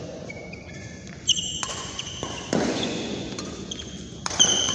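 Badminton rally: a racket strikes the shuttlecock with sharp smacks, about three main hits a second or so apart, amid footwork on the court, echoing in a large hall.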